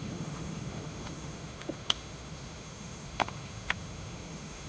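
Insects calling outdoors in short pulsed chirps about once a second over a steady high-pitched tone. Three sharp clicks stand out, the loudest about two seconds in.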